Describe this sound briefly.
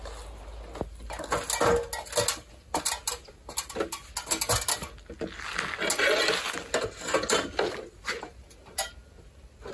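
Paintbrush strokes rubbing tar oil into rough old timber logs, in two longer spells of scrubbing, with scattered light clicks and knocks between them.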